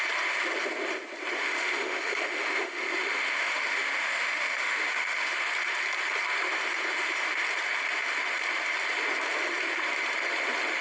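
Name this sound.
rain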